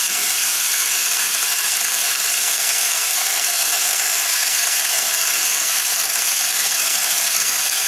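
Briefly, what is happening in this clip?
SPITZNAS pneumatic chainsaw with a planer-tooth chain cutting through a thick-walled Delrin plastic pipe: the air-driven saw runs with a steady high rushing whir as the chain cuts the plastic.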